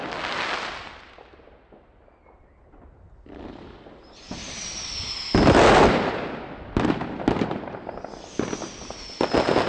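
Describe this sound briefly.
Fireworks going off.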